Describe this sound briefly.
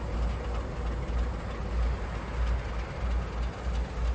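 Three 48 class diesel-electric locomotives, each powered by an Alco six-cylinder 251 engine, running as they move off slowly coupled together without a train. The result is a steady, low diesel sound.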